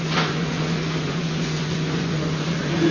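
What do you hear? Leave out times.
Steady low hum from a stationary double-decker passenger train, its on-board equipment running at a constant pitch.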